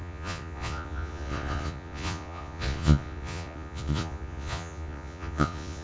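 A few light clicks and small knocks of butter cookies being handled and shifted in a bowl, the loudest about three seconds in, over a steady low hum.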